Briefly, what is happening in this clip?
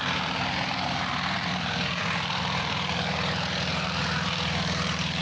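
Beech Staggerwing's radial engine and propeller at takeoff power as the biplane runs across the grass and lifts off.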